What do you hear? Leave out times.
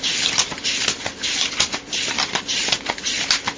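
Paper banknotes, US dollar bills, being counted by hand: the stack is bent into a curve and the bills are flicked over one by one, each with a crisp papery snap.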